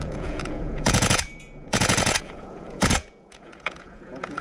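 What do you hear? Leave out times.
Tokyo Marui Type 89 gas blowback airsoft rifle firing strings of sharp shots, the blowback bolt cycling with each one.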